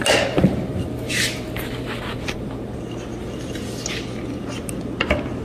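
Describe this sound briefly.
Clicks and knocks of a sliding glass patio door being unlatched and slid open.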